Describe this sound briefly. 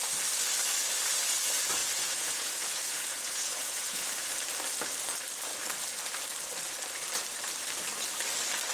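Marinated chicken pieces frying in hot oil in a pan: a steady sizzle with scattered crackles and a few light knocks.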